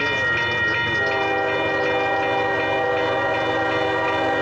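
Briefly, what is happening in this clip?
A diesel freight locomotive's multi-chime air horn sounds a string of long blasts with brief breaks as the train approaches, over the low rumble of the engines.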